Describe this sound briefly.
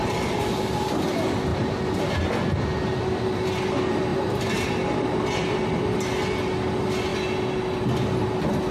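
Forging shop machinery running: a steady noisy din with a constant hum, broken by a few sharp metal clanks and knocks.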